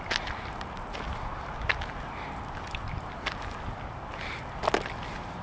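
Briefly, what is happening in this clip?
Slow, irregular footsteps on dry grass and dirt, heard as faint scattered crunches and clicks over a quiet, steady outdoor background.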